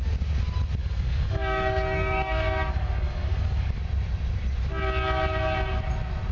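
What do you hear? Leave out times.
An empty coal train of hopper cars rolling past with a steady low rumble and wheel clatter. Over it, a locomotive's multi-note air horn sounds in separate blasts.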